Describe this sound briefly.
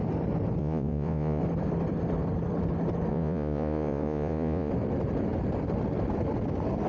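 Steady wind and road noise of a Honda Goldwing GL1800 at highway speed, heard from the rider's seat, with the flat-six engine's even drone underneath.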